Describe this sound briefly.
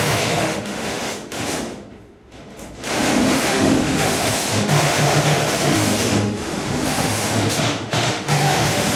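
Cordless impact drivers running nuts onto bolts through the steel arch panels of a quonset hut, with a rapid hammering rattle.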